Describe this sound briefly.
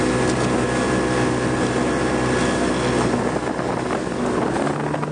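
Yamaha 80 hp outboard on a Fletcher GTO speedboat running at speed as the boat passes close.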